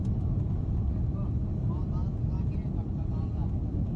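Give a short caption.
Airbus A330-300 cabin noise from a seat over the wing on final approach and landing: a steady, loud low rumble of the jet engines and rushing air. It carries on as the airliner touches down and rolls along the runway.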